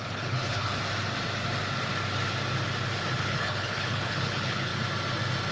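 Steady mechanical hum with an even rushing noise, fading in at the start and holding level throughout.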